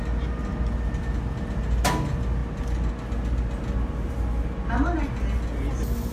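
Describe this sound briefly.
Cabin sound of a Shinano Railway electric train running: a steady low rumble of the wheels on the rails with a constant hum.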